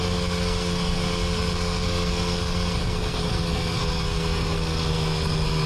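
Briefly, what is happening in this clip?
Yamaha Tracer 900's three-cylinder engine running under way.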